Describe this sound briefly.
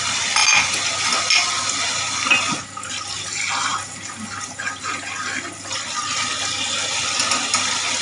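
Kitchen tap running into a stainless steel sink while dishes are scrubbed and rinsed under it, with scattered clinks and knocks of dishes against each other and the sink.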